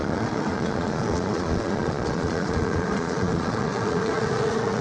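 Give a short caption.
South Western Railway third-rail electric multiple unit drawing slowly past.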